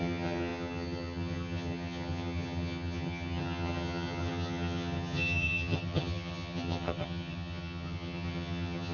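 Street traffic: a steady low rumble of motor vehicles going by, with scattered clicks and clatter and a short high beep a little past halfway through.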